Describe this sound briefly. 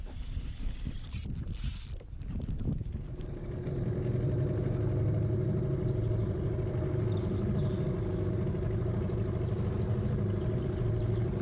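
A small boat's motor running at a steady speed while the boat is underway, a loud even drone.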